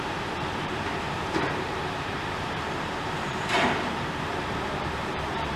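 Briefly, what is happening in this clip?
Steady running noise of a municipal utility truck with a hose reel, its engine and equipment running as crews deal with a flooded street.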